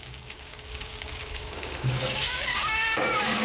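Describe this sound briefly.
Cooking oil sizzling on a hot Blackstone steel flat-top griddle as it is spread with a metal spatula, with a few scrapes and taps of the tool.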